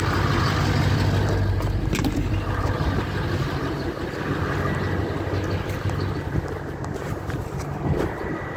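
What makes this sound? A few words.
vehicle engine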